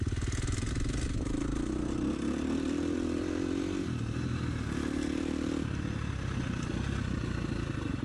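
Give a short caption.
KTM 350 SX-F motocross bike's single-cylinder four-stroke engine under way on a dirt track, revving up and dropping back again and again as the throttle opens and closes.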